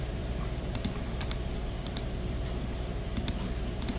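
Four computer mouse clicks, each a quick pair of sharp ticks, spread across the few seconds, over a low steady electrical hum.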